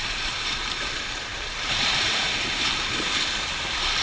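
Small waves lapping and washing over a flat rock at the water's edge, a steady splashing wash that swells a little about one and a half seconds in.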